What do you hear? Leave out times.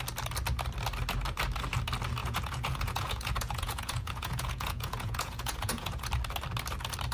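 Keyboard typing.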